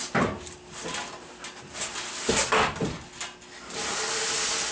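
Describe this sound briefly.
A sheet-metal furnace cabinet being tipped over and laid down on a wooden ramp: a string of knocks and thumps.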